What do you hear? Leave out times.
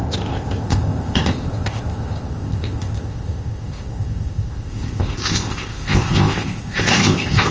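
Rubber boots treading on and grinding chopped vegetables, making wet squelching and crunching.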